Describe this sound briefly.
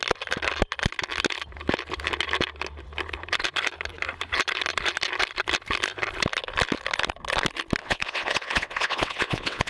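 A dog-mounted GoPro jostled hard as the dog runs: constant, irregular rattling and rubbing of the camera housing and harness against the dog, with dense clicks throughout.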